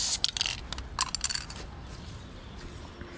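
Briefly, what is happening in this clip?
Aerosol spray paint can spraying.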